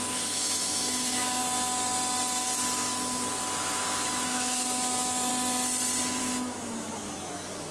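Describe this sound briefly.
CNC router spindle milling aluminium: a steady high spindle whine.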